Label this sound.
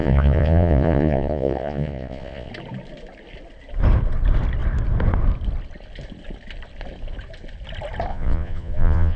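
underwater water noise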